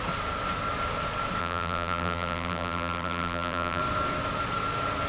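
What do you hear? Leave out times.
Steady hum and hiss of running machinery, with a constant high-pitched whine running through it.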